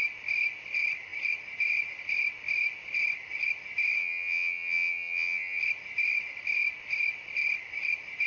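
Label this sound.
cricket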